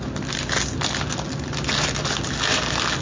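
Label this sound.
plastic bag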